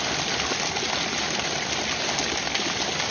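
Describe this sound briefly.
Water of a shallow stream flowing steadily, a constant even rush.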